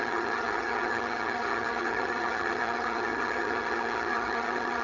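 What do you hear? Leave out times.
Film projector running: a steady mechanical whir with a hum of several steady tones that does not change.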